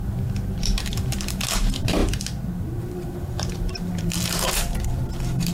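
Foil wrapper of an Upper Deck SP Authentic hockey card pack being torn open and crinkled: two short rips about one and a half seconds in, then a longer tear around four seconds in.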